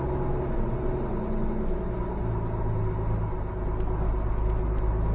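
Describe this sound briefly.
Saviem S45R coach's diesel engine running as the coach is driven slowly round a roundabout, heard from the driver's seat.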